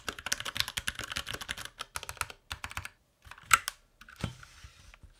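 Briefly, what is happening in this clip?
Typing on a Ducky Mecha SF 65% mechanical keyboard with Cherry MX Red switches and a metal plate and body.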